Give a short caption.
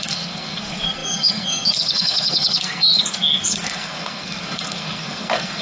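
A songbird calling faintly.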